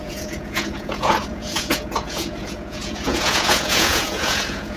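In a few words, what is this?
plastic bag rustling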